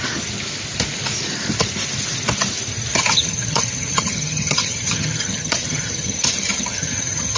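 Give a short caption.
Dry straw mulch crackling and snapping as hands work soil around a transplanted seedling.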